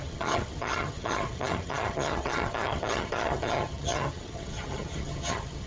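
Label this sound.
pastel pencil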